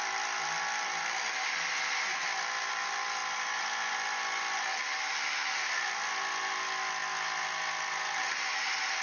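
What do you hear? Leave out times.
Cordless rotary hammer drill boring into the rock of a mine-shaft wall, likely to make a hole for a rock bolt.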